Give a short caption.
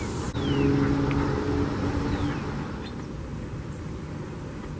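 Outdoor ambience with a high, evenly pulsing insect trill.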